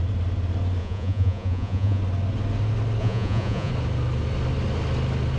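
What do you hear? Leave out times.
Side-by-side UTV engine running under way, a steady low drone with shifting pitch under a hiss of driving noise.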